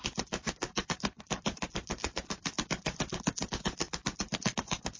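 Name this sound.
pegboard toy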